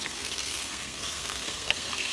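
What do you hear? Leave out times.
Whole anabas (climbing perch) sizzling steadily as they shallow-fry in hot oil in an iron kadai. A metal spatula scrapes and clicks against the pan now and then as the fish are turned.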